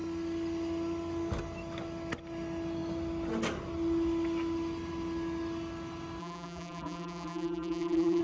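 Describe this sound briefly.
Truck diesel engine running at a steady idle with a constant hum, broken by sharp clicks and clunks as compartment door latches and a cab door handle are worked.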